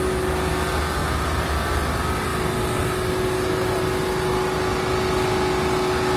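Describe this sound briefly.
City street traffic with a steady, pitched engine hum from a nearby motor vehicle.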